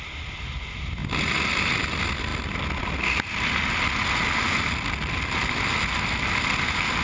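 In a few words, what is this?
wind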